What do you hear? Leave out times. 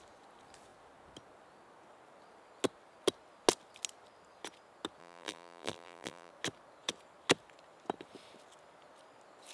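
Hatchet blows on a short piece of fresh wood set on a chopping stump.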